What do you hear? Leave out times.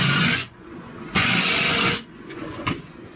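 A hand file scraping across a wooden joint in a few quick strokes.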